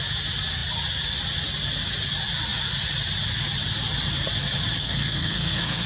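Steady high-pitched drone of insects, with a low rumble underneath that grows a little louder near the end.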